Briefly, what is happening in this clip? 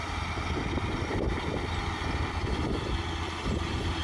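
John Deere tractor running steadily as it pulls a cultivator across a field, with a steady whine above the engine. Wind buffets the microphone with a gusty rumble.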